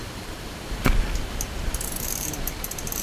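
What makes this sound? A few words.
fishing reel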